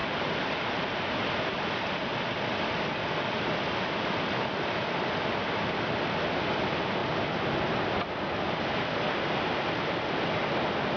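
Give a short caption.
Ocean surf rushing steadily on the shore, a continuous even roar of water.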